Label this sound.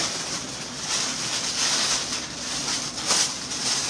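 clothing rustle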